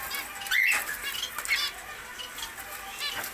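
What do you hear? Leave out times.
Small cage birds chirping in an aviary.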